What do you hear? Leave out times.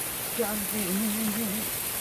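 Water falling in thin streams down a moss-covered rock face and spattering onto the stone below, a steady rain-like hiss.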